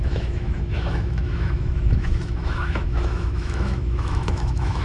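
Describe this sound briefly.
Fillet knife worked back and forth through a black drum fillet, scraping along the bones.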